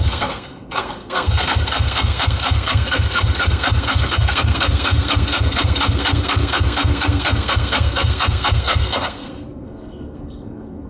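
Benelli Velvet scooter engine being cranked on its electric starter: two short stabs, then a long crank of about eight seconds with even, rapid compression pulses, stopping abruptly without the engine catching. It is being cranked with no air filter fitted and the intake partly covered as a makeshift choke.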